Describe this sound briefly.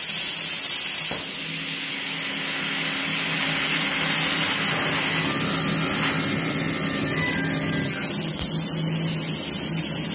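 CNC plasma cutter torch cutting steel plate, a steady loud hiss.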